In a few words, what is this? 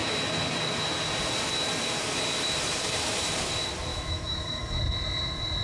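steam locomotive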